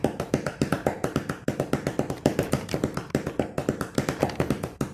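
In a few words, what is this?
tapping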